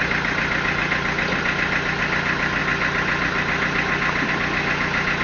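Sawmill machinery running steadily with no cut being made, an engine ticking over with a fast, even beat.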